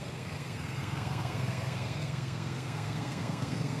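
Steady low engine rumble with a hiss above it, getting a little louder about a second in.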